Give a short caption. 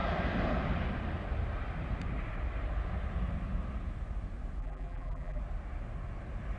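Boeing 737-800's CFM56-7B turbofan engines on takeoff. First a steady engine whine.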